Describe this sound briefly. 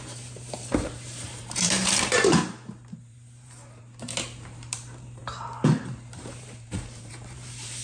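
Hands unpacking a nonstick cookware set: plastic wrapping crinkling and rustling, with scattered clicks and knocks as pots and glass lids are handled and set down in a cardboard box.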